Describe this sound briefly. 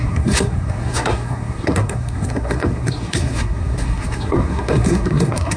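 Irregular light clicks and taps of a plastic hood protector being handled against the underside of a raised pickup hood while the fasteners are marked through its holes.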